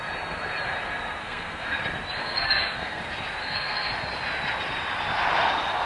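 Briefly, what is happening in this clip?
Kawasaki C-2's two General Electric CF6 turbofan engines at taxi power while the transport taxies.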